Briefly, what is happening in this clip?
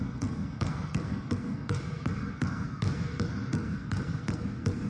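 Basketball dribbled on a gym floor in a pound-crossover drill.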